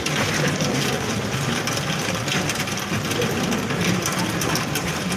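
Crowd standing and moving about: shuffling footsteps and clothing rustle, with irregular small clicks and a low background murmur.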